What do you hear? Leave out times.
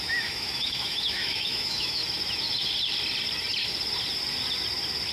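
Bush ambience: a steady high-pitched insect drone, with many short bird chirps scattered through it, over a low background rumble.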